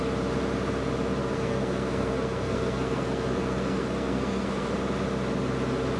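Light aircraft's piston engine and propeller running steadily in cruise, heard from inside the cabin as an even drone with a constant hum.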